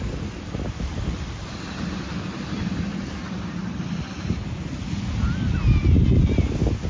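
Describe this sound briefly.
Wind buffeting the microphone over small waves washing in, with gusts that come and go.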